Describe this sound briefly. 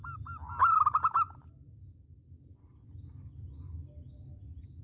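Zebra dove (perkutut) cooing in a cage.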